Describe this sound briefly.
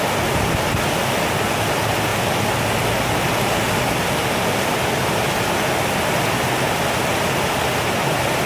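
River water spilling over a low weir: a steady, even rush of falling water.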